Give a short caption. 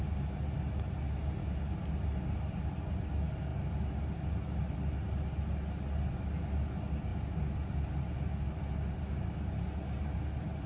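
Steady low rumble of a double-decker bus's engine and running gear, heard from inside on the upper deck while the bus stands in traffic.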